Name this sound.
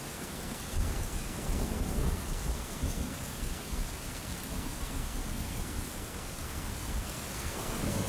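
thunderstorm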